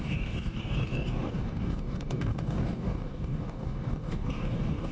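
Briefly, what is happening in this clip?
Box truck driving, heard from inside the cab: a steady low engine and road rumble.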